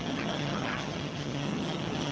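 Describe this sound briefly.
Freight train of loaded container flat wagons rolling past at close range, a steady rumble with the wheels clacking sharply and irregularly over rail joints.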